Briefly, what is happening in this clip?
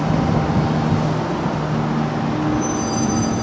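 Ebbelwei-Express tram set running around a track loop, a steady rolling rumble mixed with road traffic.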